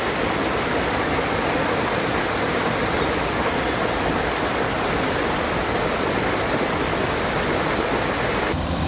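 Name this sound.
stream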